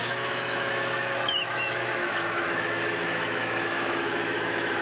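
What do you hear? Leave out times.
Engine of a John Deere machine running steadily.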